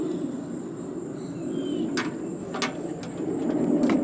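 A few sharp metallic clicks and taps as an aluminum plate with screws is handled against a rusty steel fuel tank, the loudest a little under three seconds in and a cluster near the end. Birds chirp in the background with short falling calls.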